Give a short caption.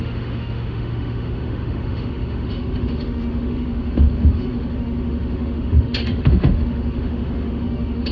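Rental car shuttle bus idling with a steady low hum, while rolling suitcases and hard luggage cases are lifted aboard and set down. This gives scattered knocks and clatter.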